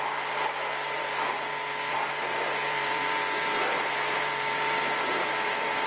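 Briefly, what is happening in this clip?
Pressure washer running.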